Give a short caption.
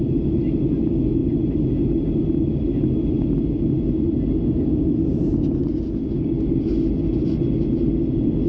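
Steady in-flight cabin noise of a Boeing 737-800 heard from a window seat: an even roar of airflow and jet engines, heaviest in the low range, with a faint steady high whine over it.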